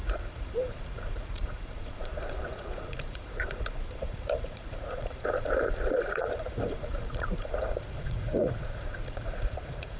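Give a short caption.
Underwater sound from a camera submerged in shallow seawater: a muffled low rumble of moving water that swells and fades, with scattered faint clicks.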